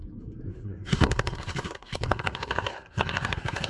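Three bursts of rapid fully automatic fire from an airsoft gun, each about a second long, with BBs rattling against a cardboard torch box and the paving slabs until the box is knocked over.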